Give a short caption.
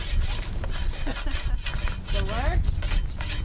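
A bottle brush on a wooden pole scrubbed back and forth inside a steel pipe with soapy water, to clean thread-cutting oil out of it. The strokes rub and rasp, with a few short squeaks, and wind rumbles on the microphone.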